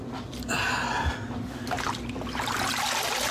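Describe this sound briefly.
Water pouring and dripping back into a sinkful of water as handfuls of wet collard greens are lifted out, in several swells.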